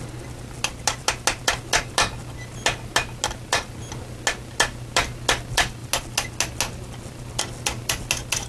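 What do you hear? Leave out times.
Ball-peen hammer tapping lightly on a steel pin punch to drive out the pin holding the air rifle's trigger block.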